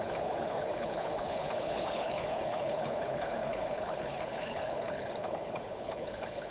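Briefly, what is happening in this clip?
Car engine and tyre noise heard inside the cabin as the car slows down, with the turn-signal indicator ticking evenly throughout.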